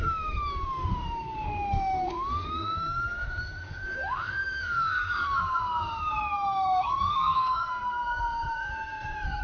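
Two police sirens wailing out of step. Each rises and then falls slowly in a cycle of about four to five seconds. A low rumble sits underneath.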